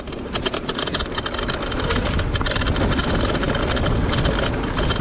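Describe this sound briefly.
Mountain bike rolling over a trail.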